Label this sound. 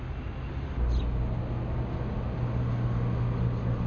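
traffic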